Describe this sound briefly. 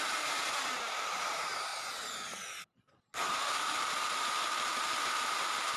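Electric wood router running at full speed as it cuts along a wooden cabinet door frame, a steady high whine with shavings being cut.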